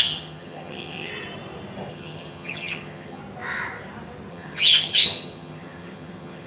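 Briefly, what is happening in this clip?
Budgerigars giving short, harsh chirping calls, about ten in all, several in quick pairs.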